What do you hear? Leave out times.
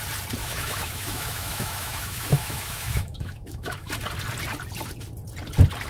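Tap water running and splashing in a stainless-steel sink while spinach leaves are rinsed and handled in a plastic colander and a steel bowl. The flow drops away briefly a couple of times, and there are small splashes and knocks from the bowl and leaves.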